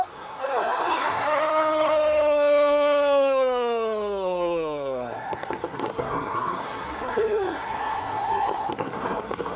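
A spectator's long cheer, falling steadily in pitch over about four seconds, then fireworks crackling and popping from about five and a half seconds in, with more short cheers over them.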